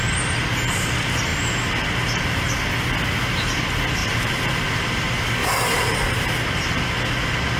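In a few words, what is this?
machine hum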